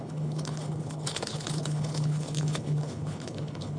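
Bubble wrap crinkling and packing tape tearing as hands pull the wrapping off a parcel, with a few sharp crackles over a faint steady low hum.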